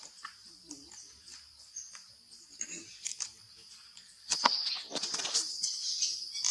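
Outdoor ambience with a steady high insect buzz and faint squeaks. From about four and a half seconds in there is a louder stretch of rustling broken by a few sharp clicks, as young macaques move among leaves and plants.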